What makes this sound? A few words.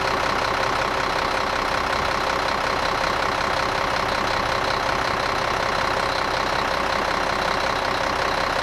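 diesel engine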